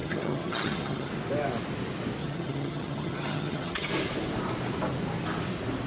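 Steady gym room noise with faint distant voices, and a few sharp metallic clicks and clinks from the Hammer Strength row machine as it is worked, the sharpest about four seconds in.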